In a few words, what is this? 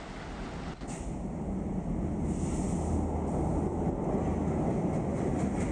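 train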